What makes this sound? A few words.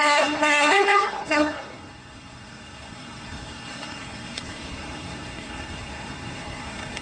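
diesel train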